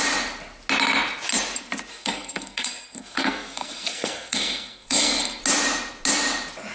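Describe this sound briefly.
Hand hammer striking a punch driven into a glowing steel block on an anvil, punching a hole while forging a blacksmith's hot cut chisel. Repeated sharp metallic blows, each with a short ring.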